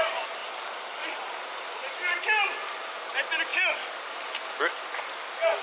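Brief, indistinct voices of people talking a few words at a time, over a steady hiss of street noise picked up by a body-worn camera's microphone.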